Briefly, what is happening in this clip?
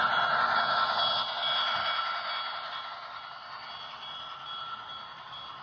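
HO scale model passenger train rolling along the track, its wheels running over the rails.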